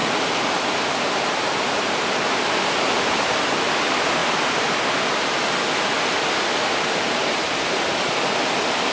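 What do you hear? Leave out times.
Ocean surf breaking and washing over the shore.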